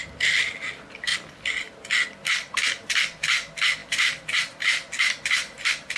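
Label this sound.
toy gears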